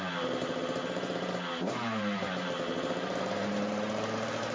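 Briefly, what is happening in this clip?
A 125 cc two-stroke dirt bike engine, freshly fitted with a new cylinder head, CDI and reed-valve block, running steadily as it warms up after starting.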